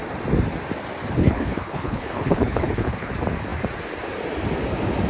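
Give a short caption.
Wind blowing on the microphone with irregular low buffeting thumps, over a steady wash of sea surf.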